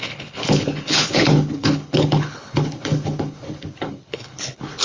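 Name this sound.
drill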